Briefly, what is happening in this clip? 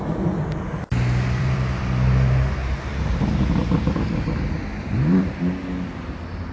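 A sequence of car engine sounds.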